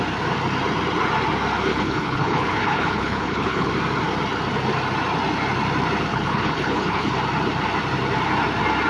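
Engine of a sand-piling rig running steadily, a continuous mechanical hum with no break or change in pace.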